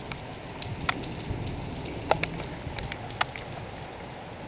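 Heavy thunderstorm rain falling steadily, with a few sharp ticks of single drops striking a hard surface close by.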